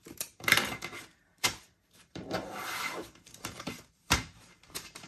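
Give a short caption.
A stack of paper dollar bills rustling and rubbing as it is picked up and handled.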